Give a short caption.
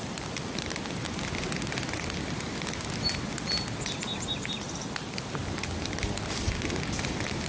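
Wood campfire crackling and popping steadily, many small sharp snaps over a soft hiss.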